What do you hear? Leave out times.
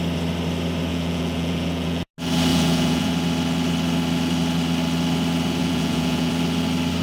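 Compact track loader's diesel engine running steadily at constant throttle, driving a hydraulic auger that is drilling a pier hole into the ground.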